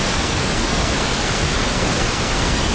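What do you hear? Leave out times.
Steady, unchanging pink noise: an even hiss spread across all pitches, with no tones, clicks or breaks.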